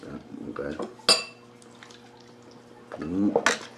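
Eating utensils clinking against ceramic tableware: one sharp ringing clink about a second in, and two more near the end.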